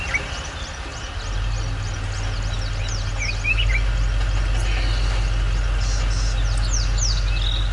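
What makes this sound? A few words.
birds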